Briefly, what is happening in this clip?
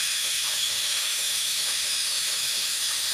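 Large band saw cutting timber: a steady hissing rasp from the blade running through the wood.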